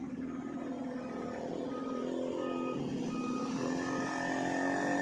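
Engines of small vehicles passing close on a road, a pickup, a motorcycle and a car, getting louder toward the end. A truck's reversing beeper sounds in short, repeated beeps over the engines.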